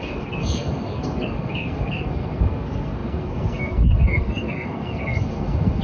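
Birds chirping in a series of short, high, falling chirps, over a steady low outdoor rumble. A dull thump comes about three and a half seconds in.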